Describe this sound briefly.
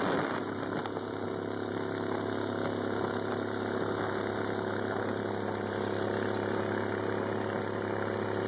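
Mud boat's tiller-steered mud motor running steadily at speed while towing a rider, over water spray rushing along the hull.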